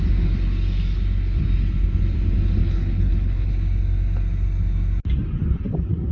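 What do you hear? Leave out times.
Claas Jaguar 960 self-propelled forage harvester chopping grass and blowing it into a silage trailer, with the tractor pulling the trailer running alongside: a steady machine drone with a deep rumble.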